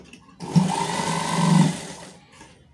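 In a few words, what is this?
sewing machine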